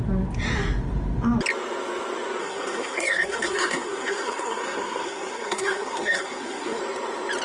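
A woman's high-pitched giggles and squeals in short bursts, each sliding down in pitch, loudest about three and a half seconds in.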